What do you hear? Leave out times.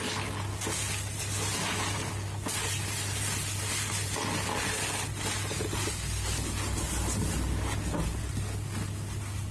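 Soap-soaked foam sponges, cut from mattress foam, squeezed and kneaded by gloved hands: wet squelching and the crackle of thick suds in irregular bursts, over a steady low hum.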